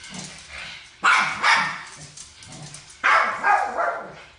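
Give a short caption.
Japanese Chin dogs barking in short, sharp barks, often two in quick succession, with pauses between, as they squabble with each other.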